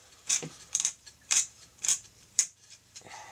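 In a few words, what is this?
craft knife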